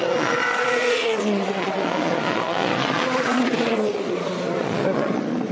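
Supercars V8 race car engine running at speed on track. The pitch shifts as the car moves through the corners, with a sharp drop in the engine note about a second in.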